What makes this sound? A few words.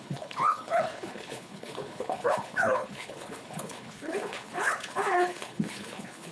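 puppy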